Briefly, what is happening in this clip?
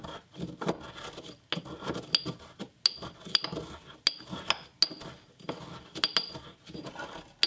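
Vitamin C tablets being ground with a pestle in a ceramic mortar.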